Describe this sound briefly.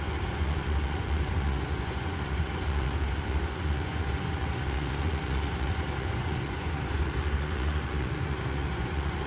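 Stationary diesel multiple-unit train idling, a steady low rumble with a faint constant whine.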